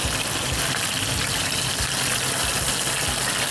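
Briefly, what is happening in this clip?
Mackerel frying in hot oil in a nonstick pan, with a steady loud sizzle and splattering.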